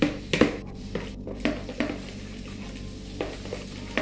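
A utensil scraping and knocking inside a plastic mixing bowl as the last of a creamy mixture is scraped out: about seven irregular scrapes and taps, over a low steady hum.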